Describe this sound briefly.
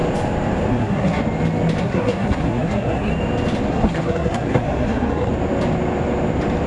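Cabin noise inside a KAMAZ-6282 electric bus driving at speed.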